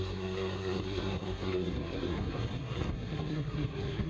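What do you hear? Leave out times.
Racing powerboat's engine running hard at speed, heard from on board over a rush of wind and water.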